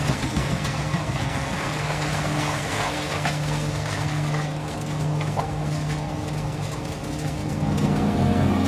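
Widontec MC3 self-propelled trike vacuum cleaner running: a steady engine drone over a broad rushing noise, with a few light clicks. It grows louder about seven and a half seconds in.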